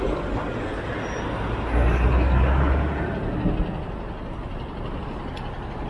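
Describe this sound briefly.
Road traffic noise from a busy city street heard from a moving bicycle.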